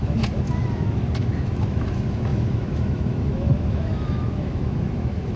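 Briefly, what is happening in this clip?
Steady low rumble of an SUV's engine and tyres, heard from inside the cabin as it drives off slowly.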